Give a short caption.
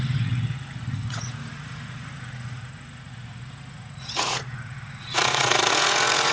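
Power drill driving screws into the wooden gate frame.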